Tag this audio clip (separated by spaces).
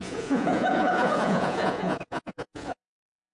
audience happiness